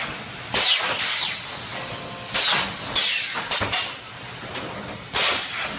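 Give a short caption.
3D wire mesh panel welding machine running.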